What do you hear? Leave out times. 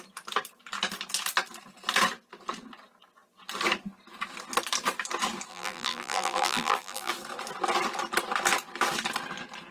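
Plastic blister packaging crackling and clicking as it is pried and peeled off a toy set's cardboard backing by hand, in irregular bursts with short pauses.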